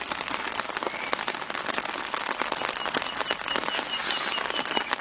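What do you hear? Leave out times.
Steady rain falling, a dense patter of drops on the ground and leaves.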